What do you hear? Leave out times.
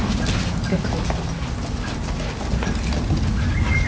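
Outdoor garden ambience.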